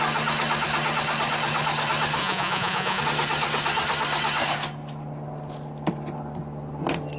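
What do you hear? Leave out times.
Starter motor of a Toyota VVT-i engine cranking the engine, worked from a remote starter push-button.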